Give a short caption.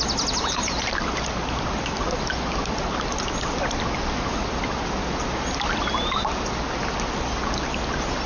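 Small waves lapping at a lake shore with many little splashes and clicks, and birds calling over it.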